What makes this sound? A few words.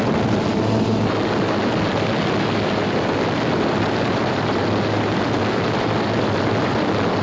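quadcopter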